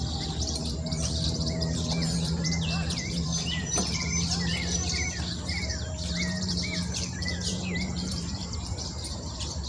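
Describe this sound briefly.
Many small birds chirping and calling over a steady high-pitched insect drone.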